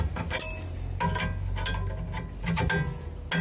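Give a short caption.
Sharp, irregular metal clicks and clinks, several ringing briefly, as the forcing screw of a homemade brake-disc puller is turned with a wrench. The brake disc is rusted onto its hub and is not yet moving.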